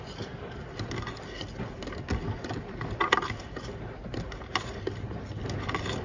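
AEG/Electrolux washing machine running a carpet wash: a steady low motor hum with scattered light clicks and rattles.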